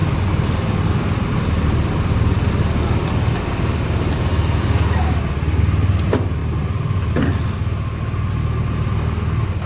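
Hearse engine idling with a steady low rumble, cutting off right at the end; a couple of sharp clicks sound about two-thirds of the way through.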